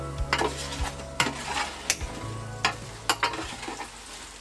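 A metal utensil scraping and clinking against a roasting tray as roast potatoes are turned, several sharp clinks over a steady sizzle of hot fat.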